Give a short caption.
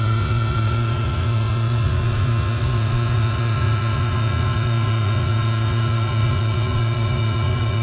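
Goodman GSZ13 heat pump's reciprocating compressor running through a defrost cycle: a steady, loud mechanical hum with many overtones over a light hiss.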